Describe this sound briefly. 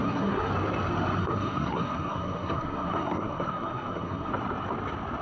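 Occasional sharp clicks and knocks of hard plastic as the parts of a children's plastic swing car are handled and screwed together with a hand screwdriver, over a steady background noise.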